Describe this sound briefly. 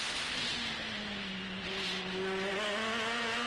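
Open-wheel race car engine heard from the onboard camera, its pitch rising under acceleration and falling as the car brakes and downshifts for several corners.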